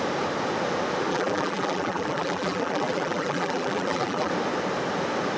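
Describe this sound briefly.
Steady rush of a river flowing over shallows, an even noise with no breaks.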